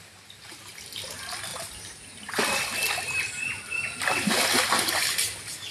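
Water splashing and dripping as a bamboo fish trap is lifted out of a shallow muddy channel and someone wades out through the water. It comes in uneven bursts starting about two and a half seconds in, with a last splash near the end.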